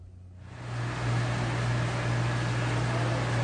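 Steady mechanical hum with an even rushing hiss from the aquarium hall's equipment, setting in about half a second in over a fainter low hum.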